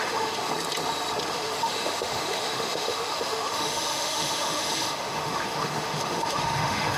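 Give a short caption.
Underwater ambience.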